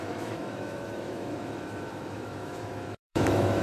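Steady hum of wall-mounted window air conditioners, with faint steady whine tones over it. The sound drops out for a moment about three seconds in and comes back louder.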